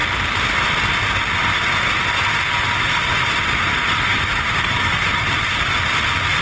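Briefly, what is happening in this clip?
Freefall wind rushing over a camera microphone: a loud, steady rush that starts suddenly as the skydivers leave the aircraft and holds unchanged.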